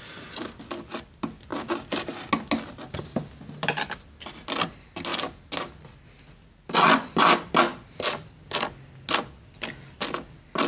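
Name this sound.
scraping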